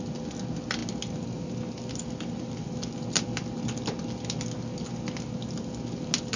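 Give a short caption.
Split logs burning in the open firebox of a wood-burning stove.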